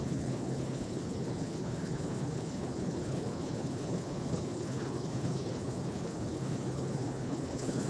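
Steady low rumble of wind and ship noise on the open deck of a ship underway at sea, with no clear individual events.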